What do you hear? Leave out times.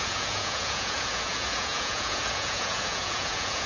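Water cascading steadily over an artificial rock waterfall, a continuous rushing splash.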